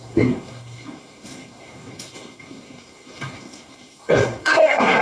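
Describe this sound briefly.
A toddler laughing and babbling, with an adult laughing along.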